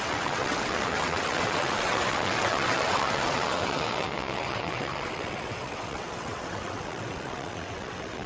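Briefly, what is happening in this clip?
Rushing water of a rocky stream tumbling over boulders in small cascades.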